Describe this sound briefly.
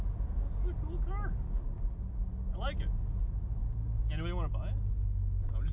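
A 1968 Plymouth Satellite's V8 engine and exhaust droning steadily in the cabin while cruising.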